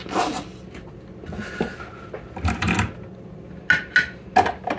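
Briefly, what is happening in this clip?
Irregular metallic clicks and clinks as a brass dimple lock cylinder is handled, taken out of a small bench clamp and set down on a wooden pinning tray.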